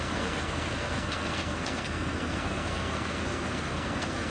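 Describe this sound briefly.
Diesel engines of Liugong and Komatsu GD625A motor graders running steadily at work, with gravel grinding and crunching under the ripper tines and blade.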